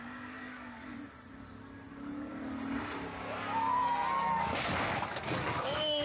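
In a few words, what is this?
pickup truck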